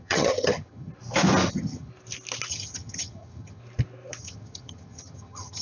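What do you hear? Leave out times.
Hands handling an opened metal Upper Deck hockey card tin and the foil card packs inside it: a series of clanks and scrapes from the tin.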